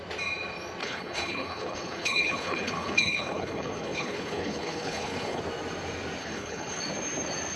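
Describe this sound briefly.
El Chepe passenger train's diesel locomotive pulling into a station.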